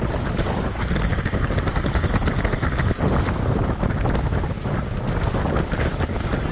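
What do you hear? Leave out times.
Wind buffeting the microphone over water rushing and slapping along the hulls of a Tornado catamaran sailing upwind in a strengthening breeze.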